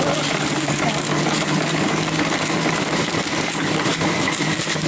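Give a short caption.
Electric centrifugal juicer running, its motor whining steadily while it shreds carrots pushed down the feed chute.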